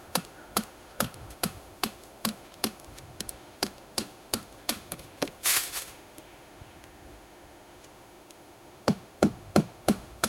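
Batoning: a wooden baton striking the spine of a custom bushcraft knife to drive it down through a piece of wood, in sharp regular knocks about two to three a second. A little past halfway comes a short, louder rasping burst, then a pause of about three seconds before the knocks resume.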